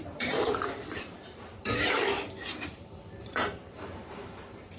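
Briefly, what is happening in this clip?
Steel utensils clinking and knocking against steel pots and dishes.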